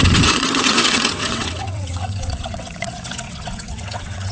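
Electric blender running, mixing nance juice with sugar, switched off about a second in. Then, near the end, juice poured from the blender jar through a strainer, trickling.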